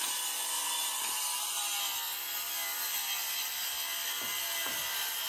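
Handheld circular saw running and cutting through a wood sheathing panel, a steady dense whine and rasp of the blade in the wood.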